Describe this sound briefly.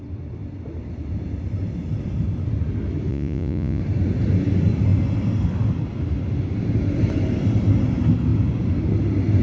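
A metronom push-pull train of double-deck coaches rolls past, with a class 146 electric locomotive at the rear.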